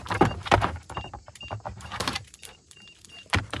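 A Belgian Malinois scrambling into a car's trunk: claws clicking and paws thudding on the rubber cargo liner. Over the scrambling, an e-collar gives its tone cue as a series of short, high beeps, all at one pitch.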